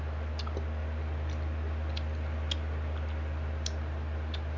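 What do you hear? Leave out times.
Close-up mouth sounds of a person eating rice and pork curry by hand: irregular chewing, wet smacks and sharp clicks, over a steady low hum.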